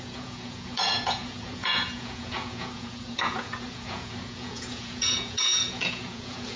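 Small glass bowls and a metal spoon clinking together: a handful of sharp, ringing clinks, in pairs and singly, over a steady low hum.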